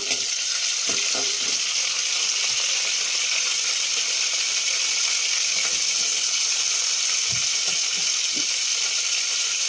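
Hot oil sizzling steadily around dried red chillies, mustard seeds and curry leaves frying for a tempering, with a few faint scattered pops.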